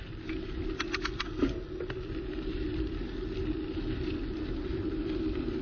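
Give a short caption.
Steady rumble of a moving bicycle's tyres on a crushed-gravel path, mixed with wind buffeting the microphone.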